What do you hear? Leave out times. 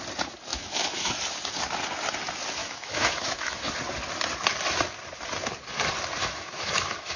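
Large leaves and leafy stems rustling and crackling as they are handled, gathered and stacked into a bundle. The sound is irregular.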